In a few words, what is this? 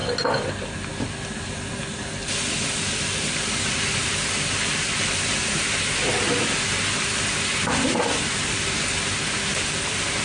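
frying garlic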